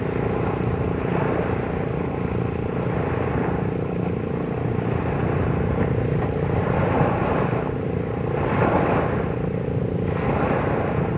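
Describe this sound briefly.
Motorboat's engine running steadily under way, with rushing and splashing water along the hull.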